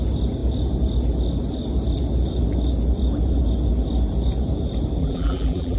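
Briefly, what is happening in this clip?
Crickets chirping steadily in the background over a low, even rumble.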